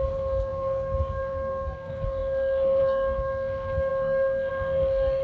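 Outdoor tornado warning siren sounding during a test, one steady held tone with overtones, its loudness swelling and easing slowly.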